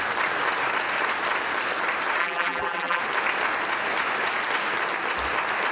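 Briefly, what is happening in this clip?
Audience applauding steadily, many hands clapping at once.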